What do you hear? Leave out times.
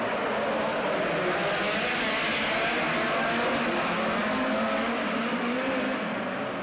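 Two midget race cars' four-cylinder methanol engines running at high revs on a dirt oval. The engine note rises and falls as the cars lift for the corners and power down the straights.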